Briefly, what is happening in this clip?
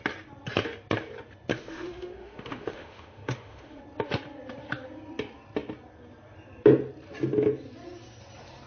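Repeated clinks and knocks of a plastic blender jug and a metal spoon against a bowl, as cake batter is poured out of the jug and scraped from it.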